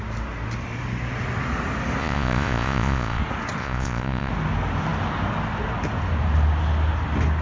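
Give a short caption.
Steady background road-traffic noise, with an uneven low rumble and a few faint clicks.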